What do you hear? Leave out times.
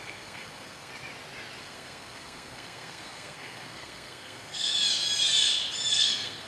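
A bird calling in short, harsh, repeated calls.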